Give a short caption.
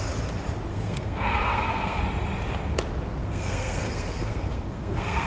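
A woman's faint, slow breathing during a yoga stretch.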